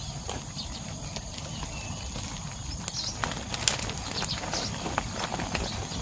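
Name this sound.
fish flapping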